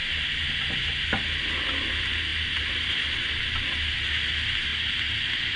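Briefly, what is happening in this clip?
Electric arc welding.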